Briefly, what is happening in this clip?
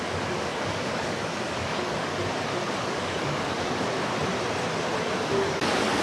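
Rushing water of a waterfall and river.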